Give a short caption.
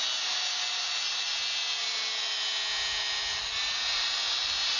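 Electric angle grinder grinding the steel of a leaf-spring cleaver blade, a continuous harsh grinding with a whine that wavers in pitch as the disc bears on the metal.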